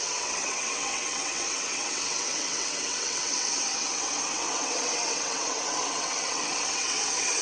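Handheld hair dryer running steadily, its fan and motor giving a whooshing hiss with a faint whine, as it blows on a wet dog's fur. It is switched off about a second before the end, with a brief low thump as it stops.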